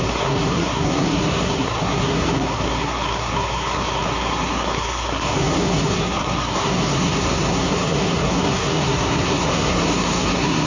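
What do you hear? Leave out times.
Pressure washer's small engine running steadily under the hiss of its high-pressure water spray striking the mud-caked plastic body of an ATV. The engine's note shifts several times.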